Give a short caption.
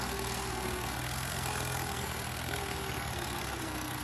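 Mahindra tractor's diesel engine running hard under heavy load while hauling a loaded trolley up out of mud.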